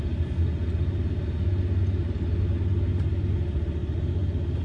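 Steady low rumble of a running motor, with no single event standing out.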